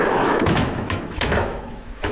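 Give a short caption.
Skateboard rolling over the skatepark surface and a quarter-pipe ramp, with repeated sharp clacks and thuds as the board's tail and wheels strike the ramp's coping and deck during blunt stall attempts.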